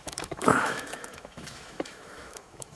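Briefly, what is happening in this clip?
Debris crunching and clattering.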